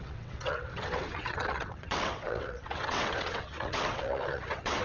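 Leaves, fern fronds and grass rustling and brushing as someone pushes through dense undergrowth. Four stronger swishes come in the second half, about one a second, like steps forcing through the brush.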